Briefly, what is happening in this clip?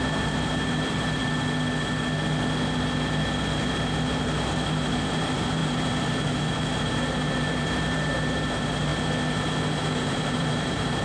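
Steady machinery hum in an olive mill, with several steady tones.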